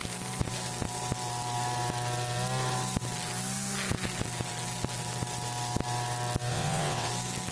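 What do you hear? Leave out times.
Mitsubishi backpack brush cutter with a nylon trimmer line head, running and cutting grass. The engine note shifts up and down in pitch over a steady hiss from the spinning line.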